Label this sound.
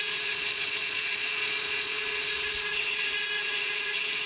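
flex shaft tool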